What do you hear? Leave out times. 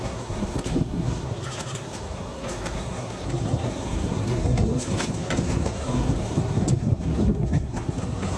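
Live bass flopping and slapping on a wet boat deck and being handled into a live well, making many irregular knocks and wet slaps over the steady running of the boat's engine.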